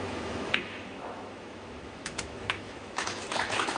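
Snooker shot: the cue tip strikes the cue ball with a sharp click about a second in, followed by a few hard clicks of the balls striking as the green is potted, then a quick run of light clicks near the end.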